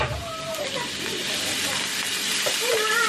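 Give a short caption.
Diced onions sizzling in olive oil in a pan while a spatula stirs them.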